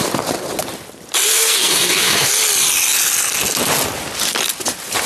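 TEENTOK 4-inch battery-powered mini chainsaw starting up suddenly about one and a half seconds in and cutting through a branch for about two seconds. Before and after, scattered clicks and rustles.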